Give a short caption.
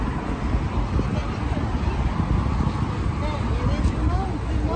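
City street traffic: a steady rumble of passing cars.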